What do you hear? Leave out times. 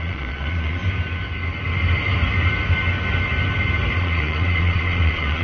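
Model train running on the layout.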